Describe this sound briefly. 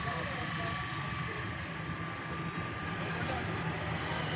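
Indistinct voices over steady outdoor noise.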